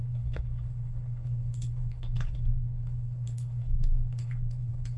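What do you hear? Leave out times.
Computer keyboard keys and mouse buttons clicking, a scattered handful of presses with a few quick runs, over a steady low electrical hum.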